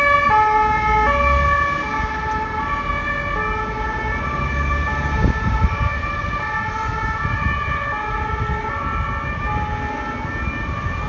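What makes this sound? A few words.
ambulance siren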